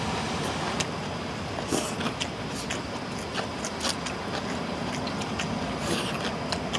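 Pork belly sizzling on a hot griddle: a steady hiss broken by frequent sharp pops and crackles of spitting fat.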